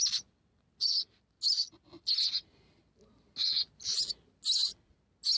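Hungry nestling birds begging for food with short, harsh calls, about nine of them, each a fraction of a second long, with a pause in the middle.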